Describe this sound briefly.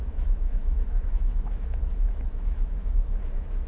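A pen scratching on paper as an equation is written by hand, in many short strokes, over a steady low hum.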